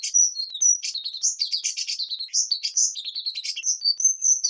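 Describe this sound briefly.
A small bird's high chirps, twitters and long steady trills.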